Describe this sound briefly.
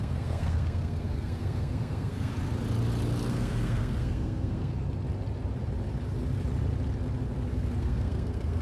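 Many motorcycle engines running in slow, crowded street traffic.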